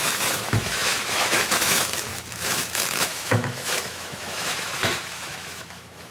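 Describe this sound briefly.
Clear plastic stretch wrap being pulled and crinkled off a cardboard shipping tube: a dense crackling rustle, with a few knocks along the way.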